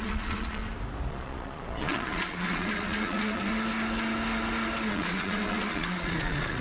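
Electric juicer-blender motor running, whirring through ice, mint leaves and 7 Up. The sound turns harsher about one and a half seconds in, and the motor's pitch sags lower over the last two seconds.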